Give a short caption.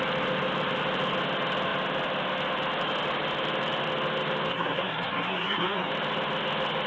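Automatic pocket tissue making machine running, a loud, steady mechanical noise with a constant hum and no pauses.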